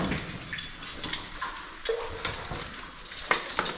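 Irregular clicks, clinks and knocks of metal caving gear, carabiners and hardware tapping against each other and the rock as a caver moves through a wet cave passage.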